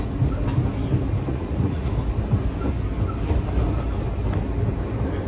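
Passenger coach of a steam-hauled train running on rails, heard from inside the car: a steady low rumble with faint scattered clicks from the wheels and track.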